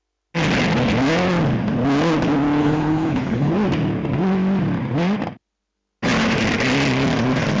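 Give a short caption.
Rally cars driving flat out one after another on a gravel forest stage: engines revving hard, rising and dropping through gear changes, with gravel crackling and spraying from the tyres. The sound breaks off abruptly several times between clips.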